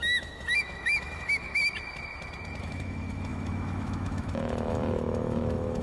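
A bird gives about six short, high chirping calls in quick succession, then a low rumble builds and a steady low drone sets in about two-thirds of the way through.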